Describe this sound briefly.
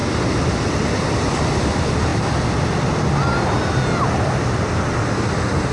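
Steady rushing noise of wind and sea water at sea.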